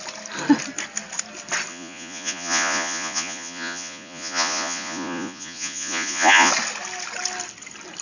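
Dogs swimming in a small backyard pool, the water sloshing and splashing as they paddle, with one sharp, louder sound about six seconds in.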